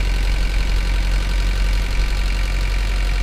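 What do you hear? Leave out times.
Hino Liesse minibus's J05D 4.7-litre four-cylinder diesel engine running steadily at an even engine speed, a deep rumble with a faint whine above it.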